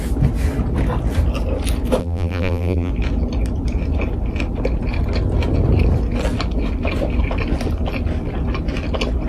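A person chewing gyoza close to the microphone, with small irregular crunches and mouth clicks.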